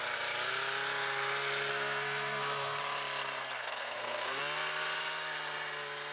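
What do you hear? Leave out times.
Arctic Cat ZR 580 snowmobile's two-stroke engine running close by.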